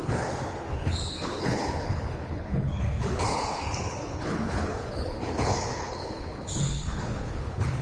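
Squash rally: repeated sharp knocks of the rubber ball off racket strings and the court walls, echoing in the enclosed court, with short high squeaks of shoes on the wooden floor.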